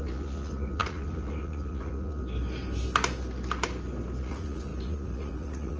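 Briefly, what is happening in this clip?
A handful of faint, light clicks of a stainless-steel ring mould shifting against an aluminium pan as zucchini slices are pressed into it by hand, over a low steady hum.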